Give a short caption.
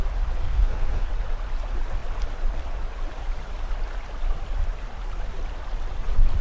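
Mojave River flowing, running high with snowmelt, as an even wash of water. Under it, an uneven low rumble that rises and falls, like wind buffeting the microphone.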